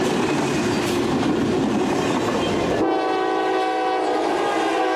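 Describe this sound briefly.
Diesel locomotive horn sounding the grade-crossing signal, long, long, short, long, over the steady rumble and wheel clatter of a moving train.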